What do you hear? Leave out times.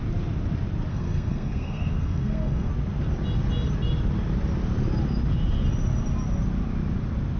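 Busy street ambience.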